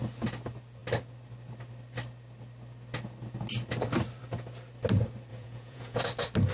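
Scattered handling clicks and light knocks at irregular intervals, with a quick cluster near the end, over a steady low hum.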